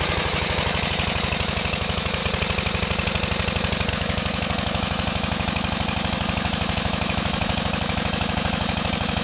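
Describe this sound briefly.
Briggs & Stratton Model Q single-cylinder engine running steadily at raised throttle, driving a 1928 Lindsay portable air compressor that is pumping air with its unloader valve closed.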